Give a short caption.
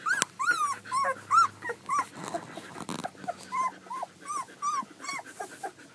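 Two 15-day-old collie puppies play-wrestling, giving many short high squeaks and whimpers.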